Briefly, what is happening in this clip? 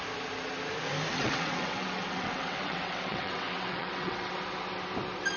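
Windshield wipers of a 2016 Honda Pilot sweeping back and forth over the glass, heard from inside the cabin: a whirring wiper motor that rises and falls with each sweep, with small clicks.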